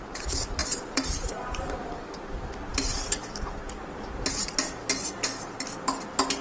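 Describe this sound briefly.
Metal fork scraping and clinking against a steel plate over and over as noodles are scooped up quickly.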